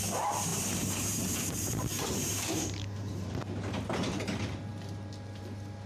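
Electric suburban train rolling slowly into a station, heard from inside its vestibule: a steady electrical hum, a hiss of air lasting about three seconds near the start, and a few knocks from the wheels and couplings.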